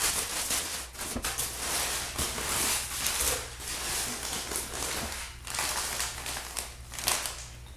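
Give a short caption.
Crumpled kraft packing paper rustling and crinkling as it is pulled out of a cardboard shipping box, in a string of irregular crackles.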